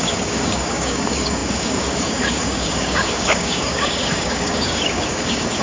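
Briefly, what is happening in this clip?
Steady rushing of a shallow, rippling stream, with faint short high chirps scattered through it.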